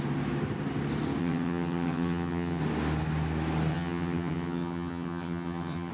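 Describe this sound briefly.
A motor engine runs steadily with a low hum.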